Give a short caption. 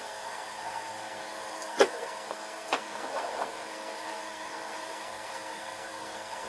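Peugeot Partner van's engine running, its pitch sliding up and down as the van is moved into the bay.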